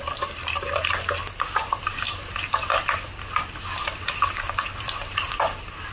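Fingers mixing a thick, wet marinade paste in a stainless steel pot: irregular soft squelches with light clicks and scrapes against the metal, several a second.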